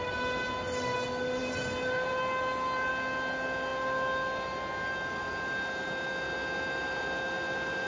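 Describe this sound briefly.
Handheld electric power planer running with a steady high whine, its pitch sagging a little as the blades bite into a Korean red pine slab.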